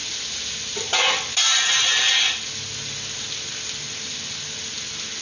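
Sliced onions sizzling steadily in hot oil in a metal kadai, with two louder bursts of stirring with a steel ladle, about a second and one and a half seconds in. The onions are being sautéed until they wilt.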